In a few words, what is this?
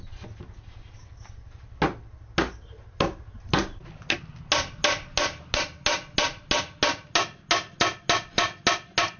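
hammer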